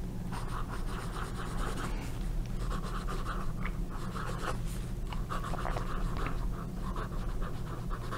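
Pelikan M400 fountain pen's 14k gold extra fine nib scratching across Rhodia 80 gsm lined paper in short strokes with brief pauses, writing cursive loops and letters. The nib gives some feedback, a little roughness, though it writes fairly smoothly.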